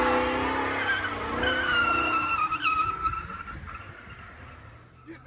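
Car tyres squealing in a long skid, a loud screech with a wavering pitch that fades away over about five seconds.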